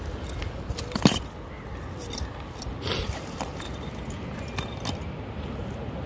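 Small scattered clicks and scrapes of a fish being handled and freed from a nylon gill net on gritty stone ground, with one sharper knock about a second in, over steady low background noise.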